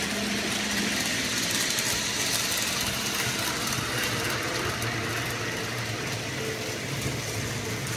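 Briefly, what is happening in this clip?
Model train running on the layout's track: a steady rolling rumble with a faint motor hum.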